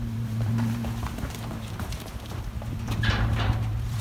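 Footsteps knocking on asphalt as a person walks up to a plastic-lidded dumpster, then a short scraping burst near the end as the lid is lifted open. A steady low hum runs underneath.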